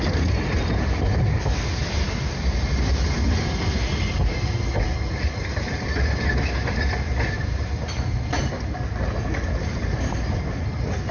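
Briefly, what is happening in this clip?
Kagoshima city trams on street track: wheels clacking over rail joints and the junction.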